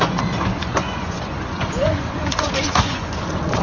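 Outdoor playground sound: scattered sharp knocks and clicks over a steady low rumble, with a brief faint voice about two seconds in.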